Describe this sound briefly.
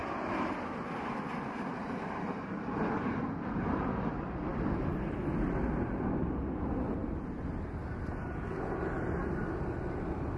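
Boeing 737-800 jet's CFM56 turbofan engines roaring at takeoff thrust as the plane lifts off and climbs out.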